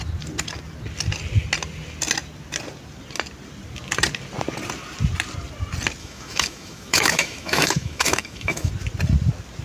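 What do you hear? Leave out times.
Small hand hoe chopping and scraping into loose garden soil, in irregular strikes with gritty scrapes between them.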